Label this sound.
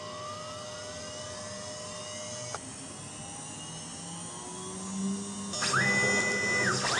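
CNC router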